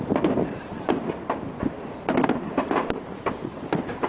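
Aerial fireworks shells bursting in an irregular run of sharp bangs, some coming in quick clusters.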